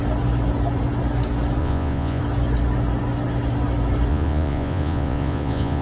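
Steady low background hum at an even level, with a few faint, short ticks.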